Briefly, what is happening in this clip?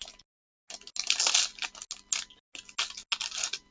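Foil wrapper of a trading-card pack being torn open and crinkled by hand.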